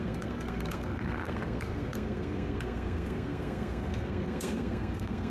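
Boning knife working along the bones of a raw whole chicken: faint scattered clicks with one brief louder scrape near the end, over a steady low background rumble.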